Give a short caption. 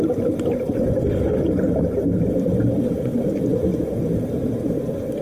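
Continuous low underwater bubbling and gurgling of air escaping from a diving helmet's air supply, with a few heavier surges of bubbles.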